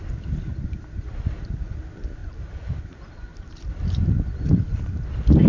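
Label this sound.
bucket filling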